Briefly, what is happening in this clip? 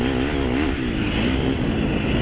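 Husqvarna FC350 four-stroke single-cylinder dirt bike engine under way, its pitch rising and falling over and over as the throttle is worked.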